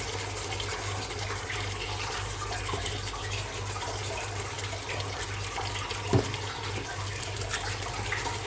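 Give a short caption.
Kitchen cooking noise: a steady watery hiss over a low hum, with a few sharp clanks of utensils on cookware.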